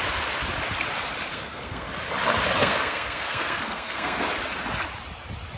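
Small waves lapping and washing up onto a sandy beach. The wash swells as a wave comes in a little over two seconds in, then eases toward the end.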